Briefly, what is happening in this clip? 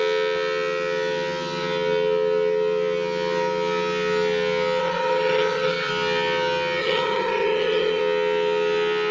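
Federal Sign & Signal Thunderbolt 1003 siren sounding its steady alert signal: a loud, level two-note chord from its 5/6 port-ratio chopper, swelling and fading slowly as the horn rotates.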